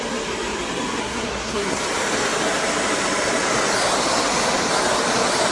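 Hand-held hair dryer blowing steadily, getting louder about two seconds in.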